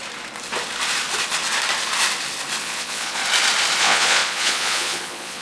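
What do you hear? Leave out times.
Bubble wrap and a plastic bag crinkling and rustling as they are handled and pulled apart to unwrap a packed item, in irregular crackly bursts.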